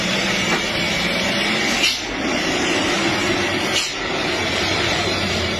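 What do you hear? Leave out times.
A heavy truck's diesel engine running, its low drone wavering up and down in pitch, under a loud steady hiss of tyres on a wet road. The sound breaks off abruptly and resumes a few times at clip cuts.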